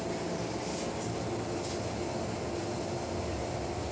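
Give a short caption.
Interior of an MTR M-Train electric multiple unit.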